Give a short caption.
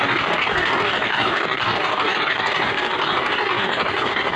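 Tractor engine running steadily, driving a PTO-shaft-coupled piston spray pump, with a fast, even knocking clatter.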